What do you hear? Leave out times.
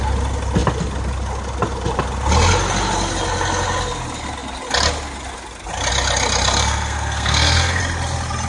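Zetor 7245 tractor's four-cylinder diesel engine running, its speed rising and falling as the front loader digs into and lifts manure.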